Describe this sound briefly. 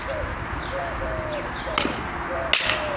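Hatchet splitting a stick of wood into kindling on a chopping stump: many sharp, irregular blows of the blade into wood, some in quick pairs.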